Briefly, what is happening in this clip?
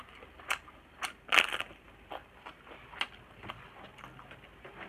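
A crisp fried papad being bitten and crunched, with a few sharp cracks.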